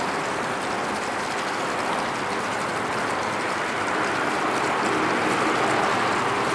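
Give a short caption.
Steady city hum of traffic and trains.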